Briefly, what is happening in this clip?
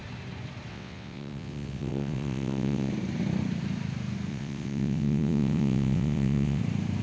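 Car and motorcycle engines running in stalled, queued traffic.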